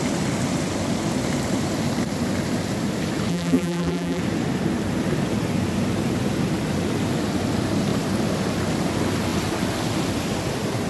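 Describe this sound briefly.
Fast-flowing muddy floodwater rushing and churning in a steady, loud wash of noise.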